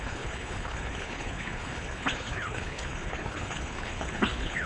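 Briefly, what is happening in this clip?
Trail-camera sound at night: a steady high insect call with repeated crackling and rustling of dry leaf litter as a giant anteater forages. Before it, only a steady outdoor hiss.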